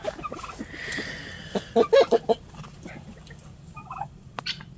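Domestic fowl on their night roost giving a quick run of three or four short calls about two seconds in, then a couple of fainter calls, and a single sharp tap near the end.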